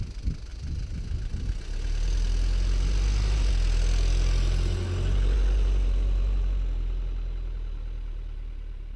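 An older sedan drives past close by and away down the road. Its engine and tyre noise builds, is loudest around the middle as it passes, then fades steadily as it goes off into the distance.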